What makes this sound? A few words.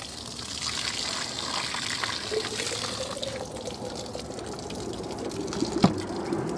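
pouring water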